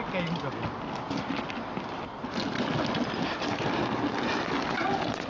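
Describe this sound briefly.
Mountain bike riding down a loose, stony trail: tyres rolling over rocks, with scattered clicks and rattles of stones and bike parts.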